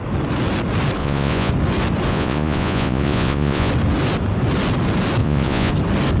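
Building implosion by explosive demolition: a heavy, continuous rumble with a dense run of sharp cracks, about three a second, whose high crackle cuts off suddenly at the end.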